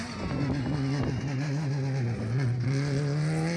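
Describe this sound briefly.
Off-road rally buggy's engine revving hard under load on a dirt climb.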